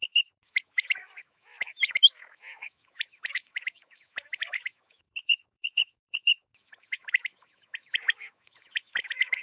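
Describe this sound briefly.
Common quail calling.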